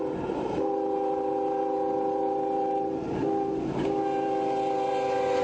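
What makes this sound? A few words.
train horn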